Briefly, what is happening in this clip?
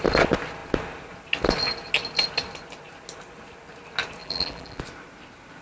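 Bichon Frise playing right up against the microphone.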